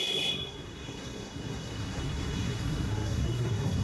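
A vehicle horn toots briefly at the very start, then the low rumble of traffic builds and holds.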